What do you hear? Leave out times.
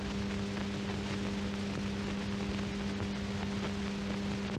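Worn soundtrack of an old film: a steady crackling hiss over a constant low hum, with scattered clicks and pops.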